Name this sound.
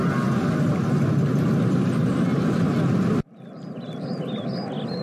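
background ambience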